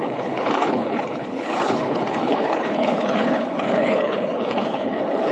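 Skateboard wheels, 63 mm Landyachtz Hawgs urethane wheels on a Landyachtz Dodger, rolling steadily over rough asphalt with a continuous rolling noise.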